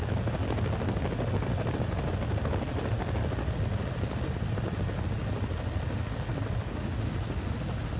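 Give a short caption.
Helicopter in flight: a loud, steady drone of rotor and engine with the fast beat of the rotor blades.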